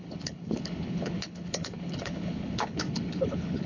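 Plastic top of a 12 V Power Wheels gray top sealed lead-acid battery cracking and snapping as it is broken off by hand: an irregular run of sharp cracks and clicks.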